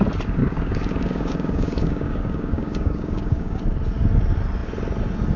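Boat motor running steadily with a low rumble.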